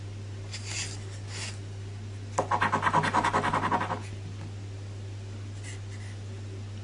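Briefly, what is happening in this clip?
A coin scratching the scratch-off coating from a lottery scratchcard, in six short bouts of rapid strokes with pauses between them, over a steady low hum.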